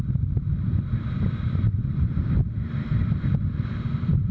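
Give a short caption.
Wind buffeting the microphone of a camera on a moving motorcycle at road speed, a heavy steady low rumble, with the motorcycle's engine running underneath.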